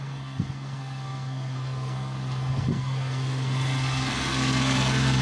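A small van approaches from behind and passes close on a wet road. Its engine runs at a steady note, and the engine and tyre hiss grow louder toward the end as it comes alongside.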